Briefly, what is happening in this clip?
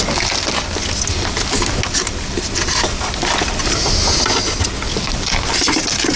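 Irregular small clicks and rustles of heavy battery cables and ring terminals being handled and fitted onto the studs of a terminal block, over a steady low rumble.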